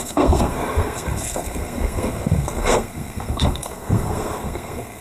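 Handling noises of plastic model-kit parts and a glue bottle on a cutting mat: scattered small taps, rubs and clicks, with one sharp click about three and a half seconds in.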